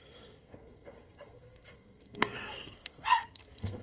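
Lime juice squirted from a plastic lime-shaped squeeze bottle onto ice in a glass: quiet at first, then two short squirts about a second apart in the second half, the second with a brief rising squeak.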